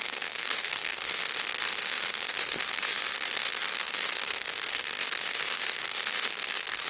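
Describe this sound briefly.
Zip and Zing firework fountain burning. For the first stretch it sprays sparks with a rough whoosh and scattered pops.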